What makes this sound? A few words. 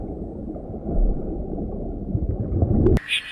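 goat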